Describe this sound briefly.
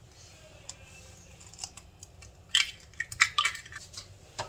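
An egg tapped sharply against the rim of a stainless steel mixing bowl.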